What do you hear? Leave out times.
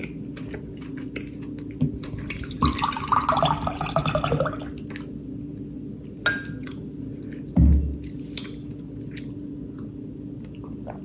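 A person chewing a mouthful of donut, with small wet mouth clicks over a steady low hum.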